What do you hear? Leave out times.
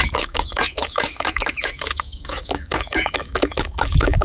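Small birds chirping throughout.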